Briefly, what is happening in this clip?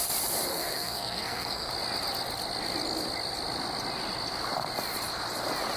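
Steady high-pitched chirring of crickets, a summer insect chorus, heard faintly throughout.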